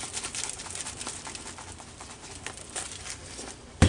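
Lemon pepper being shaken from a large spice shaker jar onto chicken in a bowl: a quick run of light ticks and rattles. About three and a half seconds in comes a single heavier thump.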